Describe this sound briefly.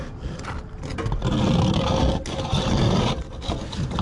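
Scraping and crinkling of a flexible corrugated aluminum vent liner being worked through a brick chimney flue, mixed with shuffling on asphalt shingles.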